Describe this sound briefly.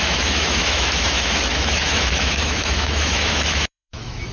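Crinkling and crackling of a crumpled paper snack wrapper as a raccoon handles it at its mouth, with many small crackles, over a low steady hum.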